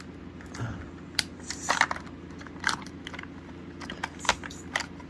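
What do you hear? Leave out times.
Handling clicks and plastic scraping as a 9-volt battery is snapped onto the connector and pushed into the battery compartment of a FireX AD smoke alarm.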